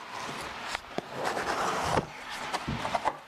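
White cardboard box being handled and its lid opened: several sharp taps and knocks, with a stretch of scraping and rustling in the middle as the cardboard slides open.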